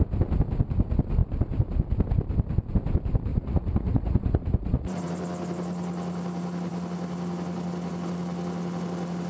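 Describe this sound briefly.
Wind rushing and buffeting over an MTO Sport gyrocopter's rotor blade, heard from a camera fixed to the blade, with a rapid pulsing.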